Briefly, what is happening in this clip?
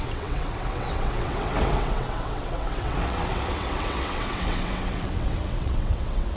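Vehicle engine and tyre noise as an SUV drives off a hand-cranked river ferry over its metal deck plates.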